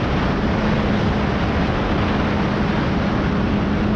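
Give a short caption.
Snowmobile engine running at a steady cruising speed under a constant rushing noise.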